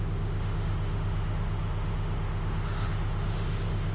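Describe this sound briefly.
A steady low mechanical hum, like a motor or engine running.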